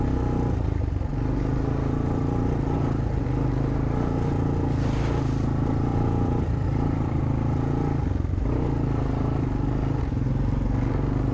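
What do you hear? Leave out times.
ATV engine running steadily under way, with a few brief rattles and scrapes now and then.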